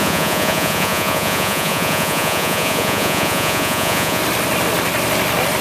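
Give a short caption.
A vehicle engine running steadily while the vehicle moves slowly through floodwater, under a continuous wash of noise.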